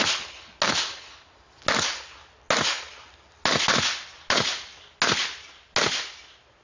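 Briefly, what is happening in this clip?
Handgun fired shot after shot during a practical shooting stage.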